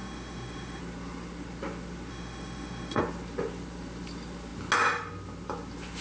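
Small hard objects knocking on a stone worktop: a few light taps and a sharp knock, then a louder clatter with a short ring about four and a half seconds in.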